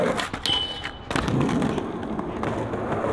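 Skateboard wheels rolling over rough concrete, broken by several sharp clacks of the board popping and landing. The loudest crack comes about a second in, and two more come near the end.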